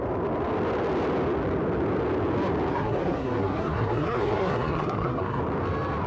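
Military jet flying over during an aerial display: a loud, steady jet engine noise that holds at an even level, with a faint whine.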